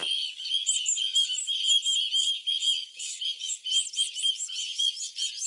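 A group of ducklings peeping: many short, high peeps overlapping in quick succession. A brief thump is heard right at the start.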